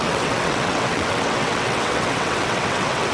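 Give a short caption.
Rain-swollen mountain stream rushing over rocks and rapids: a steady, even roar of white water.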